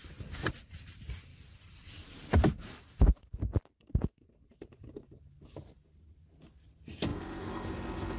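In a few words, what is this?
electric motor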